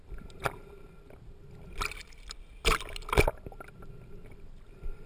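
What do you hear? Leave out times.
Choppy water splashing over a waterproof camera at the surface.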